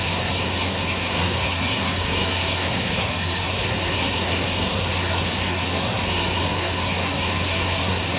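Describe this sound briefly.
Steady, even roar of a glass furnace and its blower, with a low hum underneath that never changes.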